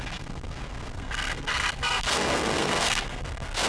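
A vehicle horn beeps three times in quick succession over the steady rumble of a ride, with wind on the microphone. Two loud rushes of noise follow.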